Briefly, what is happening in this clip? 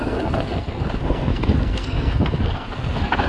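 Wind buffeting the microphone during a fast mountain-bike descent, with a steady rumble and scattered knocks and rattles from the bike riding over the trail.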